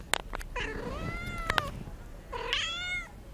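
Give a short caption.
Domestic cats meowing. First a young black-and-white cat gives two long, loud meows.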